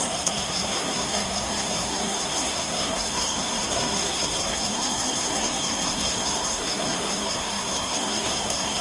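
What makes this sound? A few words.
insect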